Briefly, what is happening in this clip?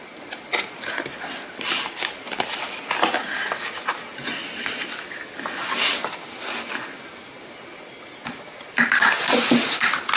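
Rustling of card envelopes being handled.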